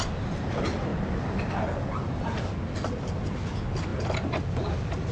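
Steady low mechanical rumble of workshop machinery, with a few scattered light metallic clicks from handling the coil-spring strut in the spring compressor.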